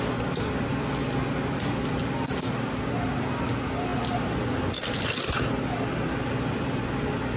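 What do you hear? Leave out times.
Small wooden puzzle pieces clicking lightly as they are set down on a table, a handful of separate clicks.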